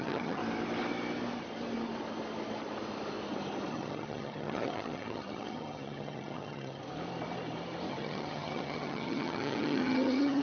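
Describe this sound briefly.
Motorcycle engine running while the bike is ridden, its pitch climbing and dropping several times as the throttle opens and closes, over a steady rush of wind and road noise.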